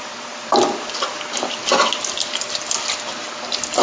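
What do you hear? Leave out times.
Utensil stirring ground-beef sauce through spaghetti in a pot.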